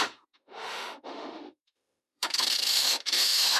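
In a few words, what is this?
magnetic balls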